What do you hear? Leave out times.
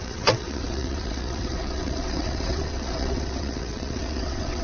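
JCB 3DX backhoe loader's diesel engine running under digging load, close and loud as from inside the cab, its note rising somewhat as the arm works.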